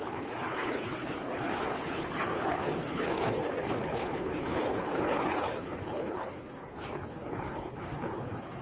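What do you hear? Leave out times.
Dassault Rafale fighter jet flying past, its twin turbofan engines making a loud jet roar that swells and dips in level as it goes.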